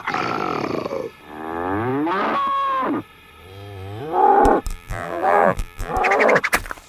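Cow mooing about five times, long moos that bend up and down in pitch, with a few sharp clicks in the second half.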